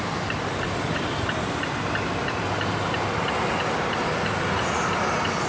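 Rapid, even ticking, about three ticks a second, from the 2008 Mazda 3's dashboard, over a steady low hum.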